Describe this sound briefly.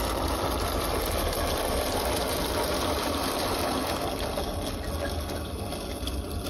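Heljan 009 narrow-gauge model locomotive Lyn and its coaches running on the track.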